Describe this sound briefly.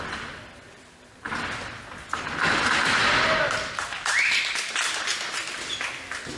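Thuds of gloved punches and kicks landing during a kickboxing exchange, in the echo of a large hall, with shouting voices from ringside.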